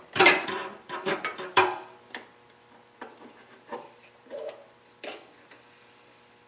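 Sheet-metal clatter and scraping as a thin metal cover strip is worked off the front of a gas furnace's burner assembly, loudest about half a second in, followed by a few separate light knocks and clicks.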